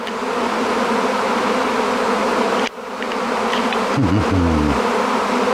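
Steady, dense hum of a very large honeybee swarm in flight, thousands of bees circling overhead as the swarm settles into bait hives, with a brief dip about two and a half seconds in.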